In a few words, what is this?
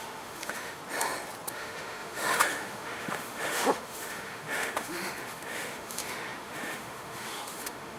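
breathing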